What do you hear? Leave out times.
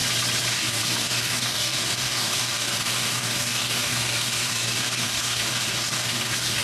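LG mega-capacity top-loading washing machine spinning its drum while water sprays into the tub: a steady motor hum under a continuous hiss of spraying water.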